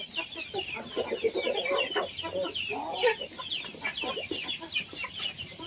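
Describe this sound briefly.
A flock of Indonesian village chickens (ayam kampung) clucking continuously as they crowd around feed, with short calls overlapping throughout.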